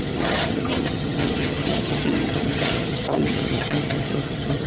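Hands working a lump of Super Sculpey Firm polymer clay: soft rustling and squishing with a few light clicks and taps, over a faint steady hum.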